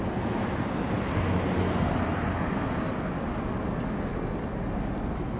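Steady rush of passing road traffic that swells about two seconds in, with wind rumbling on the microphone.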